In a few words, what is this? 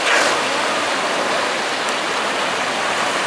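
ambient noise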